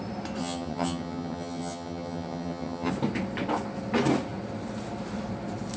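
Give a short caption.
Cleaver chopping watercress on a plastic cutting board: scattered sharp knocks of the blade striking the board, single and in short runs, over a steady hum.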